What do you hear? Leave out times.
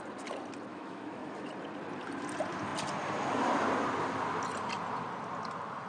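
Shallow brook water trickling and sloshing around a hand trowel as it scrapes out debris from under pipes in the stream, with scattered small clicks and splashes. The trapped water is draining through as the blockage is cleared.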